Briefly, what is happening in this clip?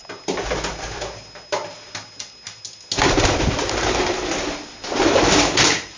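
A pigeon cooing softly a few times, among scattered light clicks.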